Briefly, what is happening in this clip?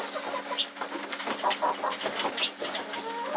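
Chickens clucking and calling, many at once, over a steady low hum.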